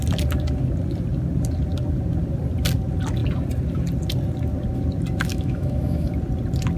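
Steady low rumble aboard a small outrigger fishing boat, with water lapping and scattered sharp clicks from the rod and reel gear while a fish is being fought; a brief buzzing tone sounds in the first half-second.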